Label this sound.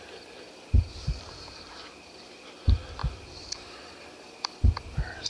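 thumps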